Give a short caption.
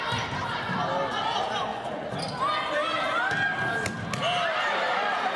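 Volleyball rally in a gym: sharp hits of the ball and sneakers squeaking on the court floor, with players and spectators calling out in the echoing hall.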